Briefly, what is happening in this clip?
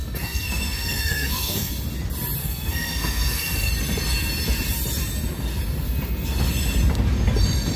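Freight train tank cars rolling past close by: a steady low rumble of steel wheels on rail.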